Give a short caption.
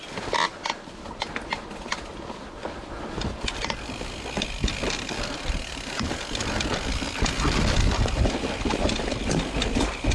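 Mountain bike ridden over rough, rocky ground: irregular clattering knocks and rattles from the bike.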